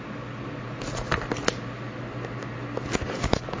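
Plastic shrink-wrap on a trading-card box crinkling as it is handled, in a few sharp, scattered crackles starting about a second in, over a steady low hum.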